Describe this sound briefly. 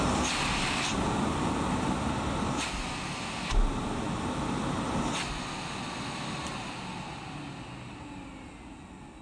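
Hoover Sensotronic System 3 cylinder vacuum cleaner running.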